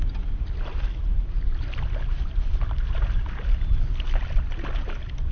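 Wind rumbling on the microphone over open water, with scattered short splashes as hooked largemouth bass thrash at the surface beside the boats.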